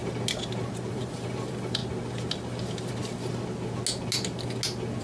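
Light clicks and taps of small plastic model-kit parts being handled and fitted together, with three sharper clicks in quick succession about four seconds in, over a faint steady hum.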